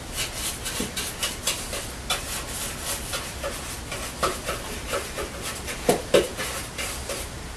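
Paintbrush strokes on a wooden birdhouse: a faint, irregular series of short brushing and scratching sounds, several a second, with two louder taps a little after six seconds in.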